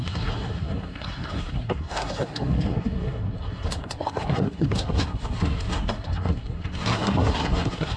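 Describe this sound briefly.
Wind buffeting the microphone on a boat over open water.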